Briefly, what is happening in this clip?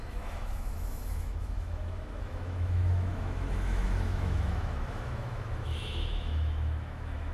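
Classroom room tone: a low, steady rumble with a few faint scattered sounds and no speech.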